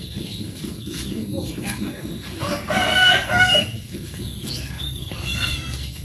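Rooster crowing once, about two and a half seconds in, the crow lasting a little over a second, followed by a fainter second call.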